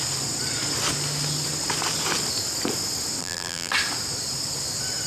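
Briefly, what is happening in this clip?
Steady high-pitched insect chorus, with scattered snaps and rustles as a small cedar tree is worked down into its planting hole by hand.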